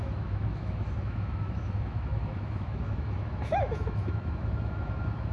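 A steady low rumble with a faint hiss over it, and one short faint squeak about three and a half seconds in.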